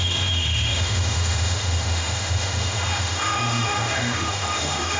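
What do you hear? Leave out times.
Rain falling on a wet street and puddles: a steady hiss over a low rumble.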